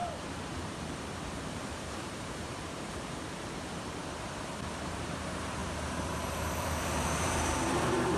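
Steady rush of a fast mountain river, with a Mahindra Bolero SUV's diesel engine approaching and growing louder from about five seconds in, loudest near eight seconds.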